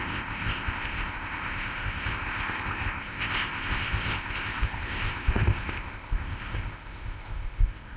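Wind buffeting the microphone of a camera moving along a gravel dirt road, over a steady hiss of tyres rolling on gravel. It grows louder about five seconds in, with a few sharp knocks from the tyres hitting loose stones.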